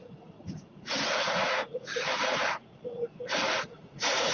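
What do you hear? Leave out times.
Trading cards and foil pack wrappers being handled.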